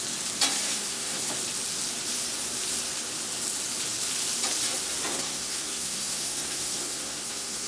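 Food sizzling steadily on a flat-top griddle set on low heat, with a few short clicks and scrapes of a metal spatula on the griddle and tray.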